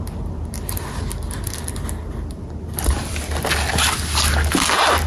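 Clear plastic cover sheet on a diamond painting canvas crinkling as the canvas is handled. It starts about three seconds in after a quiet spell, with a few louder crinkles near the end.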